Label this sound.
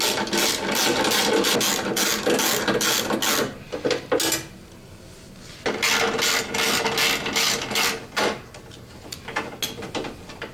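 belt cover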